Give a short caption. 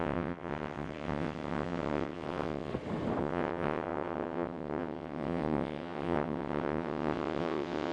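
Heavy wind noise on the microphone.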